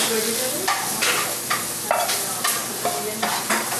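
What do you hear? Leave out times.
Wooden spatula scraping and knocking against a metal pan and a ceramic bowl as cooked cherry tomatoes are pushed out of the pan, over a steady hiss; a few of the knocks ring briefly.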